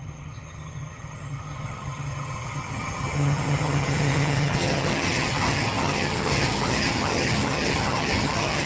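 Passenger train approaching and passing at speed. The sound builds steadily, then about five seconds in becomes a loud rush with the wheels clacking over the rail joints in a quick regular rhythm, about two or three clacks a second.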